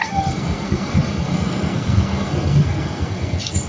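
Steady low rumble of a motor vehicle running in the background, with a short metallic clink near the start.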